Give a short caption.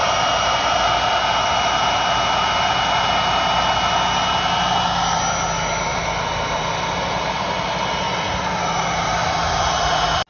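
Small electric air pump inflating a twin air mattress: its motor runs with a steady high whine over a rush of air.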